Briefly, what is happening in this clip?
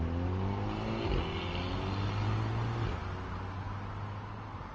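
Several cars accelerating away one after another, engines revving up in pitch through the gears.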